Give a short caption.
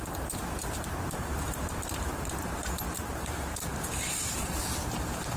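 Ratchet strap being fastened and tightened: irregular metallic clicks and jangles from the steel ratchet buckle, with handling noise in between.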